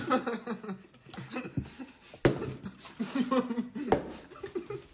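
Men's voices talking and laughing, with two sharp knocks, about two and a half and four seconds in.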